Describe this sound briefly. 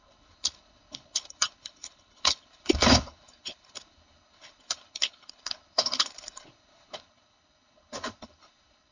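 Small metal and plastic scrap parts, such as microwave micro switches, being handled.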